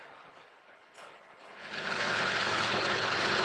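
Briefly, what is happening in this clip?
A freight train of autorack cars rolling past: a steady rush and clatter of wheels on rail with faint squealing tones.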